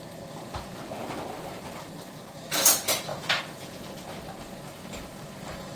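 Water boiling in a pan on the stove, a steady hiss, with a short clatter of kitchenware about two and a half seconds in.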